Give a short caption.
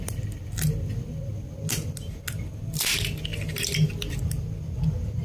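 A hen's eggshell being cracked by hand.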